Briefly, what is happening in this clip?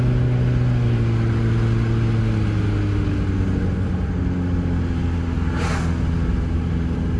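A car's engine and tyres heard from inside the cabin while driving on a wet road.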